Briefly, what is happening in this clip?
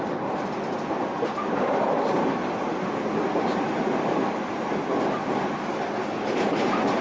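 Interior running sound of a JR Kyushu 305 series electric train at speed, heard inside a motor car.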